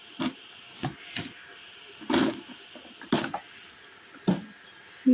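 About six separate computer-mouse clicks, irregularly spaced, as path points are picked in the pattern-drafting program. Near the end comes a short, steady low hum lasting about half a second.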